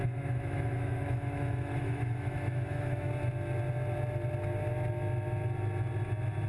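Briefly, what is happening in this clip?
BMW E36 325's M50 straight-six engine running hard at race pace, heard from inside the stripped cabin.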